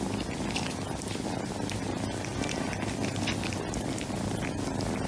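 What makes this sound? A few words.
cat purr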